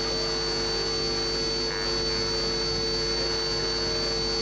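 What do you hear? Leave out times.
Steady electrical hum made of several fixed tones, a low one, a mid one and a thin high whine, holding level with no other distinct sound.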